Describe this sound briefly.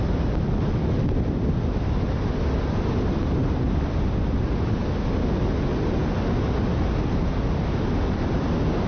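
Steady rush of wind and road noise from a car driving at speed along an open road, even and unbroken throughout.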